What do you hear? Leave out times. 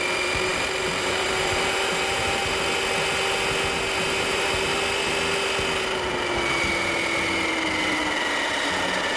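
Helion Invictus RC car's electric motor and geartrain whining as it drives, over rough tyre noise. The whine holds high.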